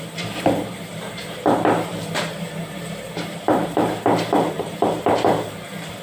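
Small kitchen knife cutting through a slice of white bread on a plastic cutting board: about a dozen short scraping strokes, a few scattered at first, then several in quick succession past the middle, over a faint steady hum.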